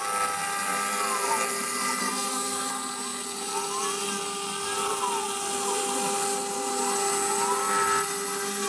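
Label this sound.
CNC router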